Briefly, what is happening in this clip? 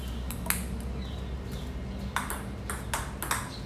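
Table tennis ball clicking off paddles and the table.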